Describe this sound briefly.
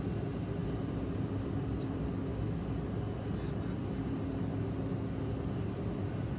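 Airliner cabin noise during the climb after takeoff: steady engine drone and rushing air, with a constant low hum and a couple of held tones.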